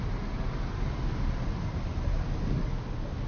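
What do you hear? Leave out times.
Steady low rumble of wind and road vibration from an electric scooter rolling along a city sidewalk, picked up on its handlebars.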